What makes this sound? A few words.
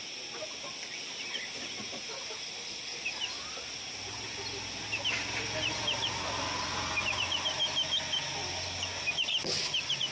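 chicken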